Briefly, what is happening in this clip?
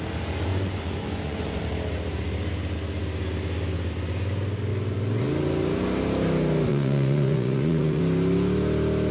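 Side-by-side UTV engine running steadily along an off-road trail.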